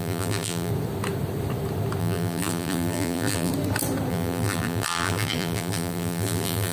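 Small screwdriver prying at a white plastic remote-controller box: faint scattered plastic clicks and scrapes, with one sharper click about four and a half seconds in as the cover comes off.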